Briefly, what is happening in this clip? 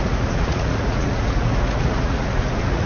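Steady rain falling, an even hiss of many drops.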